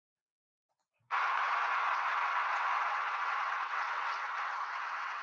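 Dead silence, then about a second and a half in a loud, steady hiss starts abruptly and holds: the sound track of a video in the slide show that has just started playing over the screen share.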